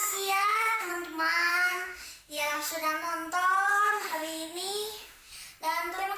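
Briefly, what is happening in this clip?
A young boy singing unaccompanied in three drawn-out, wavering phrases.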